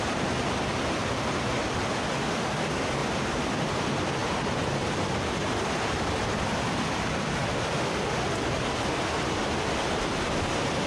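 Rushing water of the Folly River, swollen after a hurricane: a steady, even rush of water from the river and its falls close by.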